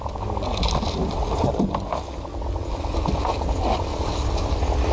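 Wind rumbling on the microphone aboard a small wooden fishing boat at sea, a steady low noise with a few light knocks from the boat.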